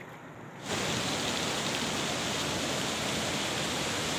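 Loud, steady rush of falling water close to a waterfall. It starts abruptly about a second in, after a fainter outdoor hiss.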